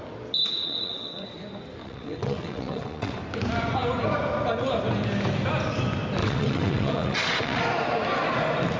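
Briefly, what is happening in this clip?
Futsal match play in a reverberant sports hall.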